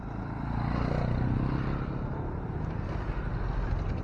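Motorcycles passing close by on the road, their engines swelling about half a second in, over a steady rumble of wind on the microphone of a moving bicycle.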